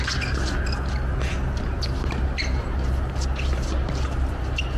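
Tennis ball struck by rackets during a rally on a hard court: a few sharp pops a second or more apart, the strongest about two seconds in, with fainter ball bounces and footfalls between them, over a steady low rumble.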